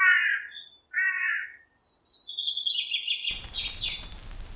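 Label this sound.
crow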